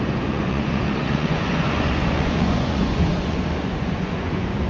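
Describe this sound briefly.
Street traffic at a road junction: a motor scooter's engine passes, with a steady hum of other traffic.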